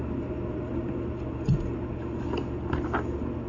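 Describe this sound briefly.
Scissors and a cardboard tool-set box being handled: a brief rustle.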